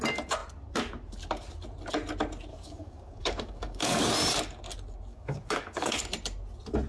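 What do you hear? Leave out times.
Mechanic's work in the engine bay of a Nissan/Infiniti 3.5 V6.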